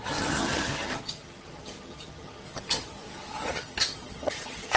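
Utility knife drawn along a steel ruler through a stack of folded paper: one scraping cut about a second long near the start, then a scattering of light, sharp clicks and taps.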